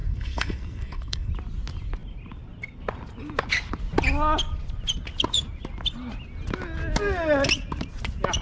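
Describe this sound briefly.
Tennis on an outdoor hard court: scattered sharp knocks of racket strikes, ball bounces and footsteps, with voices in the background.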